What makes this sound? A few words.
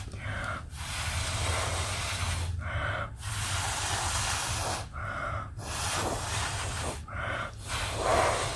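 blowing through straw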